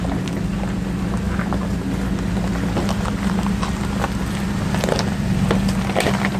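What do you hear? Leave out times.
Vehicle engine running steadily at low revs, its pitch shifting a little, with scattered knocks and rattles from driving over rough off-road trail.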